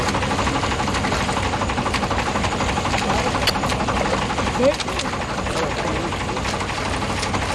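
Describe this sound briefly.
A boat engine running steadily with a constant hum.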